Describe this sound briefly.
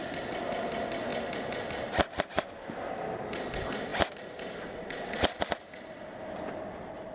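Airsoft rifles firing inside a large empty concrete hall.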